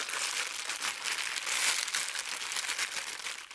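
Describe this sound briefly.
Thin plastic parts bags crinkling and tearing as they are handled and opened by hand.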